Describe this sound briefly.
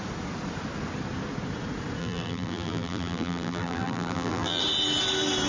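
Road traffic going by close at hand, a steady roar of tyres and engines.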